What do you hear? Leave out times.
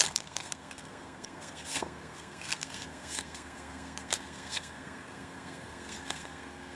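Foil trading-card booster pack crinkling as it is pulled open and the cards are drawn out.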